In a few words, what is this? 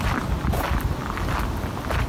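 footsteps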